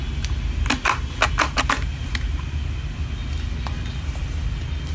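Plastic hubcap pressed into a plastic ride-on toy car wheel: a quick run of about six sharp clicks about a second in, over a steady low hum.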